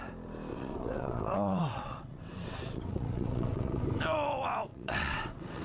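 A rider groaning twice in pain after a crash, his foot caught under the fallen dirt bike, with the bike's engine still running at a low idle underneath.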